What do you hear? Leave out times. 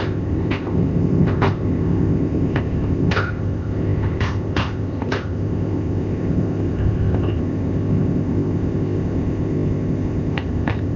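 Scattered metallic clicks and knocks of hand tools working on a Dana 30 differential, while the pinion is being backed off a touch to ease its preload. A steady low rumble runs underneath.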